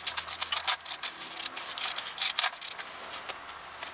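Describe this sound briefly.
Socket ratchet clicking in several quick runs as it is swung back and forth, tightening the plastic oil filter housing cap on top of a 6.4 Powerstroke diesel engine down to snug.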